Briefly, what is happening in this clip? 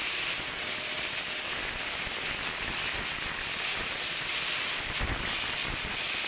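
Steady loud hiss of compressed-air spray equipment at work on steel girders, with a constant high-pitched whistle over it.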